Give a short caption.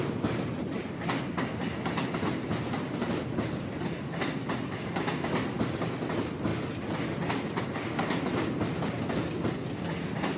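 R46 subway train running on a steel elevated structure, approaching and pulling into the station with a steady rumble.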